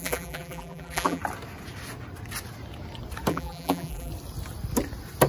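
Handling noise from a handheld phone being carried quickly: a low rumble with a handful of short, irregular knocks and taps.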